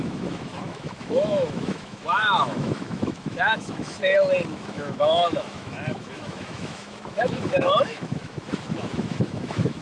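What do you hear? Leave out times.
Steady wind on the microphone and lake water rushing along the hull of a small sailboat under sail, with short snatches of voices now and then.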